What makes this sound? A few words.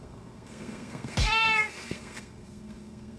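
cat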